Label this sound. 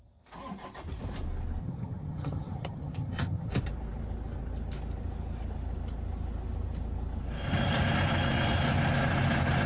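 diesel engine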